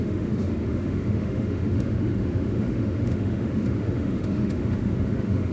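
Steady low rumble of a car's engine and tyres heard inside the cabin while driving slowly along a dirt forest track, with a few faint clicks.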